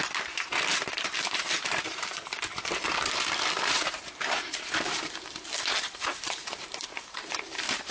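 Clear plastic packaging crinkling as hands handle and unwrap it, in a run of irregular crackles.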